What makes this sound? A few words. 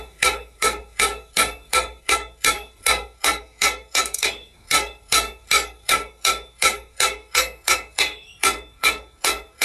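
hammer on anvil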